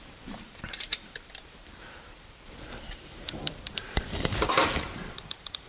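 Spanner clicking and scraping on metal as the pinch bolt clamping a 123TUNE distributor is tightened: a scatter of sharp metallic clicks, with a louder stretch of scraping and rustling about four seconds in.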